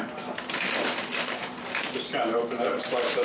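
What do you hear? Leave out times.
Scattered light clicks, knocks and rustling from plastic containers, scoops and bags of shake ingredients being handled on a counter, with voices talking in the background. A faint steady hum runs underneath.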